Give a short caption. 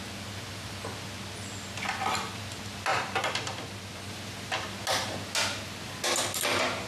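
Hand socket ratchet clicking in short runs of strokes with pauses between them, with a few light knocks of tools on metal, as bolts on the generator's alternator housing and mounts are turned.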